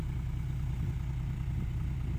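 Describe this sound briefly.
Dump truck's diesel engine idling steadily, a constant low hum.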